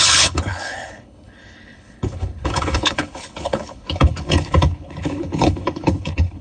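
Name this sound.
cordless drill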